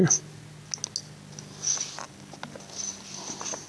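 Two sharp, faint clicks about a second in, from a computer mouse clicked to switch the stream's camera feed, followed by a few fainter ticks over near-silent room tone.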